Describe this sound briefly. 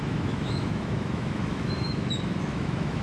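Steady low rumble of a train of fuel tank wagons rolling away along the track, with a few faint high squeaks.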